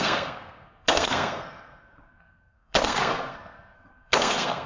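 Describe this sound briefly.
Radical Firearms FR16 AR-15 rifle fired in slow, deliberate semi-automatic shots.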